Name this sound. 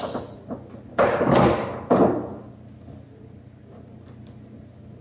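turn signal lamp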